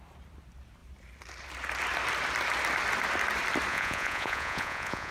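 Audience applause in a concert hall, starting about one and a half seconds in, holding steady through the middle and fading away near the end.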